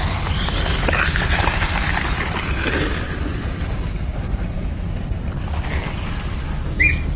Kashi Art Residency, Khakkhaturret Island, Kerala, India